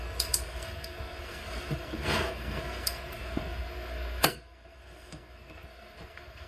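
Small clicks and short scrapes of a precision screwdriver working the battery screws of an opened laptop, over a steady low hum. A sharp click about four and a half seconds in is the loudest sound, and the hum drops away after it.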